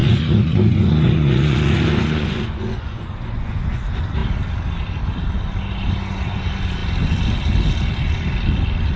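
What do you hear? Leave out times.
John Deere 4240's six-cylinder turbo diesel engine working hard under load, pulling a four-furrow plough, with a steady drone.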